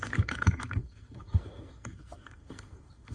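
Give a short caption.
Barb-Tech PQD hose assembly tool, a trigger-operated bar clamp, clicking and knocking as its handle is pumped to press a Push-Lok hose onto a barbed quick-disconnect fitting.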